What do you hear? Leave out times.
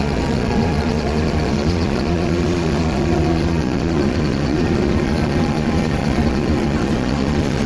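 Steady low rumble and hum of an idling diesel train, with an even drone that does not change throughout.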